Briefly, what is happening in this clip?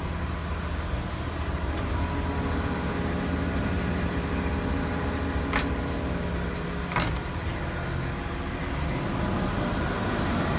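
CAT 924 wheel loader's diesel engine idling steadily.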